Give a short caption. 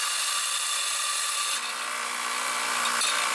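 Bench belt sander running with a metal disc held against its belt, a loud steady grinding hiss that eases briefly a few times as the piece is shifted.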